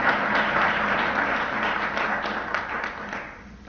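Audience applauding, the clapping fading out after about three and a half seconds.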